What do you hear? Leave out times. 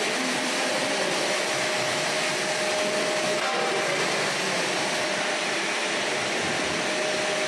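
Steady, even machine noise like a running blower, with a faint constant whine.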